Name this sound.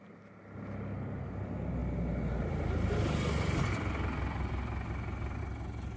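truck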